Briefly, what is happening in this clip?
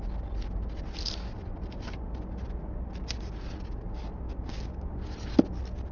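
Gloved hand smoothing wet cement mortar inside a styrofoam mould lined with tile strips.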